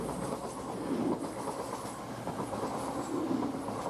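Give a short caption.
CrossCountry Voyager diesel multiple unit running through the station.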